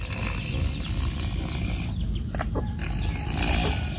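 Wind buffeting the microphone: a steady low rumble with a faint hiss above it.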